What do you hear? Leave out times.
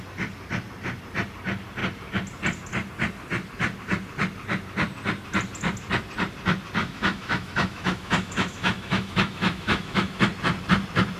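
GWR Modified Hall class two-cylinder 4-6-0 steam locomotive 6990 Witherslack Hall pulling away from a station.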